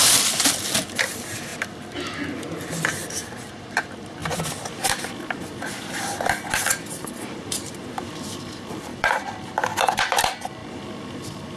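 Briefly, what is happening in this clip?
Unboxing.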